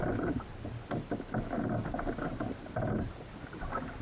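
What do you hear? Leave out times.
Water slapping and splashing against a Hobie kayak's hull in uneven bursts.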